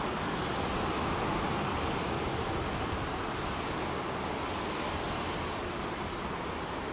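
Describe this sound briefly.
Jet engines of a twin-engine Airbus widebody airliner at takeoff thrust.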